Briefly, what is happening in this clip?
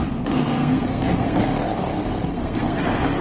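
A lifted pickup truck's engine revving.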